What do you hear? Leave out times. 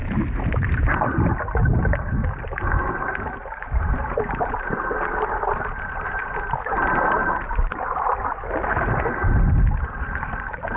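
Muffled underwater water noise picked up by a camera held under the surface while snorkeling.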